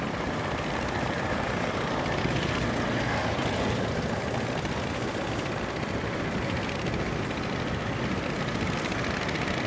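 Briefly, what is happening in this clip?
Steady, rattling engine noise of motor boats on a river.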